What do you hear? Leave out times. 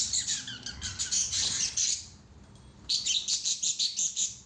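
A flock of budgerigars chattering.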